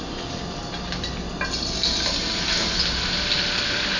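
Hot oil sizzling in a frying pan as a beef short rib is laid in to sear; the sizzle is steady and grows a little louder about two seconds in.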